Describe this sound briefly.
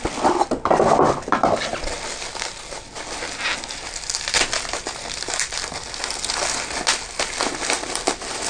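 Bubble wrap and cardboard packaging being handled and unwrapped by hand.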